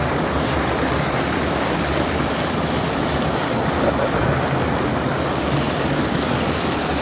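Shallow creek rapids: fast water pouring over a rock ledge in a steady, unbroken rush of white water, close by.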